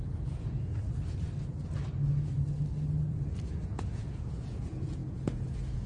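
Hands crushing dry, grainy sand-cement chunks, with crunching and crumbs pouring back onto loose powder, and two sharp cracks as a chunk breaks, about three and a half seconds in and again near the end (the second is the loudest). A steady low rumble runs underneath, with a hum in the middle.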